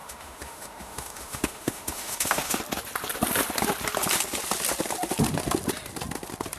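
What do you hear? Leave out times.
Horses' hooves striking soft turf at a canter.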